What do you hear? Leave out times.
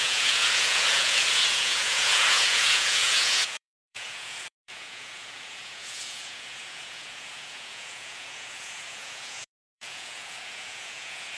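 Roar of an Atlas V rocket's RD-180 first-stage engine as the rocket climbs away after liftoff. The noise is loud and even.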